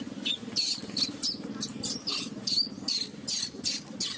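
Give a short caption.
Dry leaves crackling and rustling in short irregular bursts as a baby macaque scrabbles on the leaf-littered ground, over a steady low hum.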